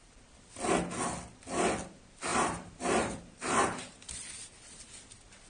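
Ballpoint pen drawing along a ruler on paper: five rubbing strokes in quick succession, about two-thirds of a second apart, as a line is traced and gone over.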